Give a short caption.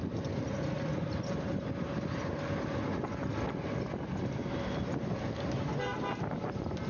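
Wind rushing over the microphone of a moving rider.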